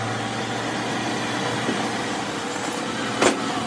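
Metal-turning lathe running steadily with a low hum, spinning a steel workpiece in its chuck. A single sharp clack of the lathe's control lever comes near the end.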